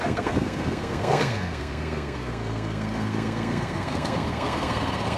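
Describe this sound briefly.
Motorcycle engines idling and being revved as the bikes move off.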